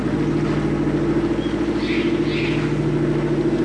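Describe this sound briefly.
Boat engine running steadily, a low hum made of several steady tones, heard from aboard the boat.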